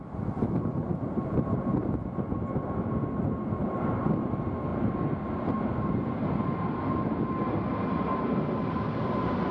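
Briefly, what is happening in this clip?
Jet airliners climbing out overhead at takeoff power.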